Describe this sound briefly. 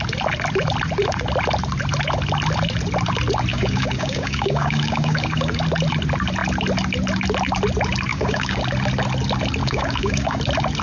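Thin jet of water from a frog-statue fountain spout splashing steadily into the pool.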